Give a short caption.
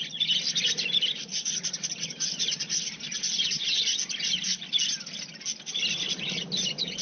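A flock of budgerigars chattering.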